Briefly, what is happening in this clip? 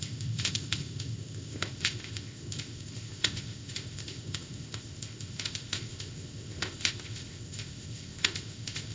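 Fireplace fire crackling: a steady low rumble broken by frequent sharp snaps and pops, with a few much louder pops standing out.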